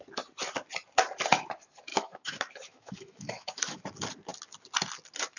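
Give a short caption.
Cardboard Bowman's Best trading-card boxes being handled and opened, an irregular run of clicks, taps and papery rustles.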